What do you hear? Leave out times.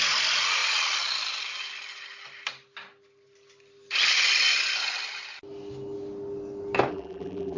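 Electric jigsaw cutting a thin wooden knife-handle piece.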